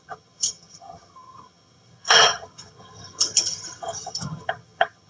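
Kitchen knife cutting boiled potato slices on a wooden chopping board: a string of sharp taps and knocks of the blade against the board, the loudest about two seconds in, followed by a quick flurry of taps.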